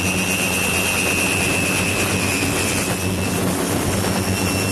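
Ultrasonic cleaning tank running with liquid circulating in from a hose: a steady hiss of water and cavitation, with a thin high tone that fades out a little after three seconds, over a low hum.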